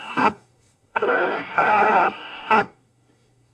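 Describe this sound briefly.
K-PO DX 5000 CB radio on FM receiving a weak transmission: faint, broken speech buried in hiss, over a steady low hum.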